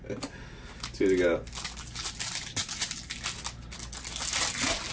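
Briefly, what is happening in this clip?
Hard plastic card holders clicking and knocking as they are handled.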